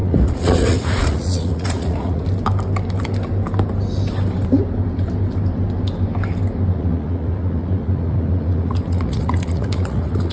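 Scattered small clicks and taps over a steady low hum, with the loudest cluster of clicks about half a second in. The sound cuts off abruptly near the end.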